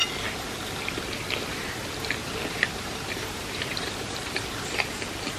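Close-miked chewing of a mouthful of quesadilla: faint soft, wet mouth clicks and smacks a few times a second, with a brief louder noise right at the start.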